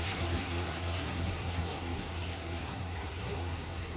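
Diesel locomotive engine running with a steady low drone, with an even rushing noise of the moving train over it; the engine sounds really strong.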